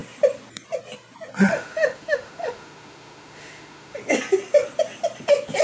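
Soft giggling in short, falling bursts, a few a second, in two runs with a pause of about a second between them.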